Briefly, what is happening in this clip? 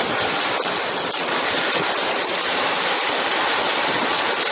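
A steady rush of splashing water, from a swimmer's strokes churning the water of a deck swimming pool, with wind.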